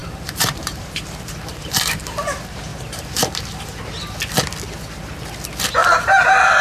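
A cleaver chops celery on a wooden board in a handful of separate, unhurried strokes. About five and a half seconds in, a rooster crows loudly for over a second, the loudest sound here.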